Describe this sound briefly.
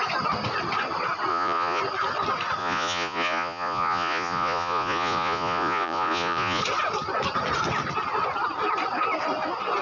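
A large flock of gà hồ hens, a Đông Tảo cross, clucking continuously in many overlapping voices.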